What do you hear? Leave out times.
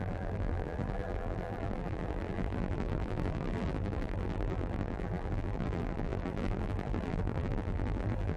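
Sym Wolf 150 motorcycle's single-cylinder engine running steadily under way, with heavy wind rush on the microphone largely covering the engine note.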